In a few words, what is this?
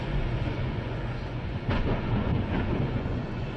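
fire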